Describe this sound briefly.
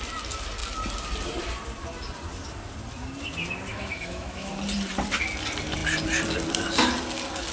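Meat and dripping fat sizzling on a smokeless charcoal grill.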